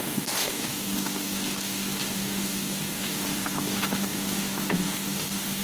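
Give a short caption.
Kitten eating shredded chicken from a bowl: faint, scattered chewing clicks.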